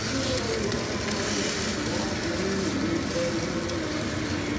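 Steady rushing noise at a gas stove as corn tortillas are warmed directly over the burner flame, with a few light clicks from the tortillas being handled and faint voices in the background.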